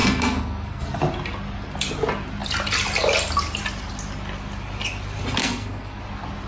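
Water splashing and dripping as wet die-cast toy cars are handled, with irregular clinks and knocks of the metal cars against each other and the pot; the loudest knocks come at the start and about five and a half seconds in.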